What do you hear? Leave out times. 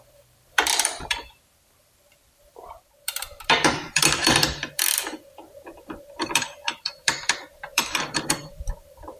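Ratchet wrench clicking in short, irregular bursts, tightening down the fasteners of a freshly fitted e-bike rear hub motor.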